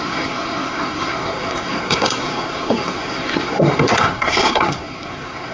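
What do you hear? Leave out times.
Steady wind noise.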